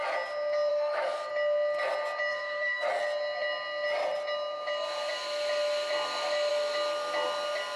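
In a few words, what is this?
model train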